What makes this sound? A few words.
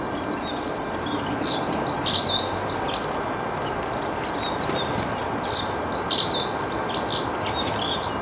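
songbird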